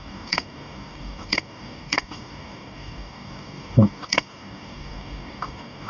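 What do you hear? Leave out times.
Computer mouse button clicking.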